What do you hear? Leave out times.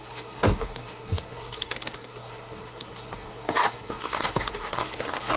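Clear plastic shrink wrap being cut and pulled off a sealed box of hockey cards, crinkling, with scattered clicks and knocks as the box is handled.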